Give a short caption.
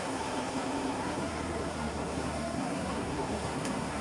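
Kubota tractor's diesel engine running steadily under work.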